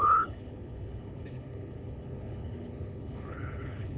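A person whistles one short, rising note, and a fainter rising whistle follows near the end.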